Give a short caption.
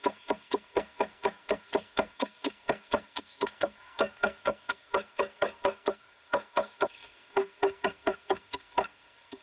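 Steel cleaver cutting ginger on a wooden chopping board.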